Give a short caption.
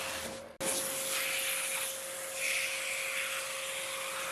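Pressure washer jet spraying water onto a laptop: a loud, steady hiss of water with the washer's motor humming underneath.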